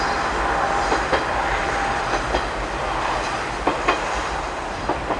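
A KiHa 120 single-car diesel railcar passing at a distance, its wheels clicking over rail joints, often in pairs, over a steady running noise.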